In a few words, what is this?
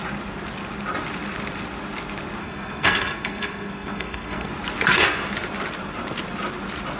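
impulse sealer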